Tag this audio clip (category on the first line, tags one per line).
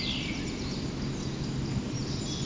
Soundscapes > Nature
nature
natural-soundscape
phenological-recording
modified-soundscape
Dendrophone
soundscape
field-recording
weather-data
alice-holt-forest
artistic-intervention
raspberry-pi
sound-installation
data-to-sound